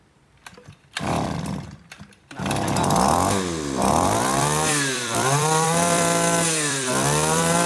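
Shindaiwa S24 brush cutter's small two-stroke engine being pull-started: a couple of quick pulls on the recoil starter, then it catches about two and a half seconds in and runs. Its pitch rises and falls about four times as the throttle is opened and closed.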